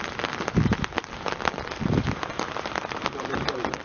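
Rain pattering on a hard wet surface: many irregular sharp drop clicks over a steady hiss, with two short low thumps about one and two seconds in.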